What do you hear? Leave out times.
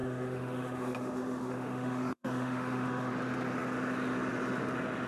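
Powersmart 80-volt cordless self-propelled lawn mower running, its twin blades mulching grass and leaves: a steady electric motor hum with a whirring blade note.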